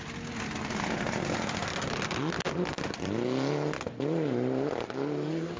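Rally cars on a tarmac stage: a Porsche 911's engine falls away at the start. Then the next car, a Mitsubishi Lancer Evolution, comes closer, its engine rising and dropping in revs through gear changes, with a few sharp pops and cracks.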